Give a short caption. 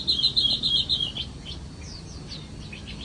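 Small songbirds in an aviary chirping and singing.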